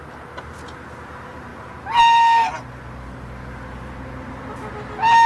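Domestic goose honking twice, about three seconds apart; each honk is loud, nasal and flat in pitch, about half a second long.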